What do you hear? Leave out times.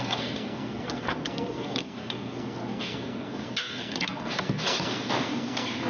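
Large commercial planetary stand mixer running steadily with a low motor hum, its flat beater churning thick white dough in a steel bowl. Several sharp knocks and clacks come through it.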